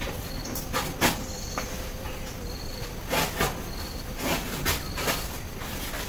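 Scattered dull knocks and thumps, about seven in all, from slabs of coagulated raw rubber being shifted about in a truck bed. Faint short high insect chirps repeat about once a second behind them.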